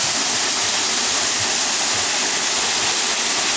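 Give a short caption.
Small waterfall pouring into a shallow pool, a steady rushing hiss of falling water.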